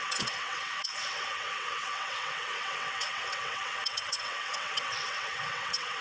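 Light metallic clicks and clinks, scattered and irregular, as small bolts are handled by hand against a torque converter's metal housing, over a steady background hiss.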